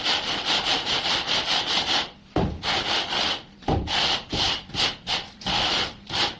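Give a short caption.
A metal screed bar scraped back and forth across a gritty sand-cement mortar bed, a rasping scrape in repeated strokes with short pauses between them, as the mortar is levelled into a floor base for tiling.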